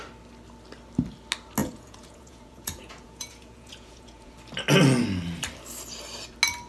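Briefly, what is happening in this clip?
Table eating sounds: forks clinking on ceramic bowls and ice-filled glass jars, in scattered sharp clicks.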